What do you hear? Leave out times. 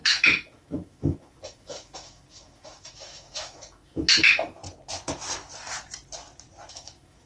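A dog moving about on a floor and rug: short, intermittent bouts of scuffling paws and light thumps, with quiet gaps between them.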